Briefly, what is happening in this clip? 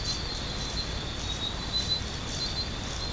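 Insects trilling steadily at a high pitch, with a few short crackles of a squirrel moving through dry leaf litter.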